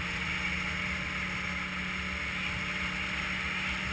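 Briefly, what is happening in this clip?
Ski-Doo touring snowmobile running steadily at trail-cruising speed, its engine note rising and easing a little a couple of times, over a steady hiss.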